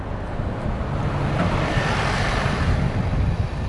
Sound effects > Vehicles
A bus passes by
bus-stop, bus, Passing